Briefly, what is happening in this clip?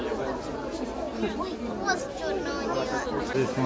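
Crowd chatter: many visitors, children among them, talking over one another at once in a crowded indoor gallery.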